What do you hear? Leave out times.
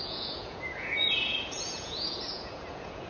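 A chorus of songbirds: many short chirps, whistles and trills overlapping, over a steady outdoor hiss.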